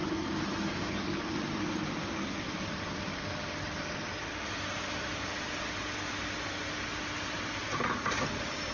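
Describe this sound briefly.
Two-in-one light keel roll forming machine running steadily, its motor and chain-driven forming rolls working steel strip.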